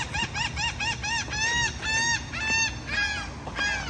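A bird calling in a long run of about fifteen arched notes, short and quick at first, then slower and longer toward the end.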